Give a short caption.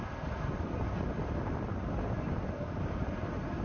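Kolkata suburban EMU local train running past close by: a steady, loud rumble of its wheels on the rails.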